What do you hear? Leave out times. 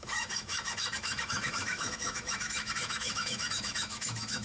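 Cotton rag wetted with alcohol being rubbed quickly back and forth along the steel strings of an acoustic guitar to clean grime off them.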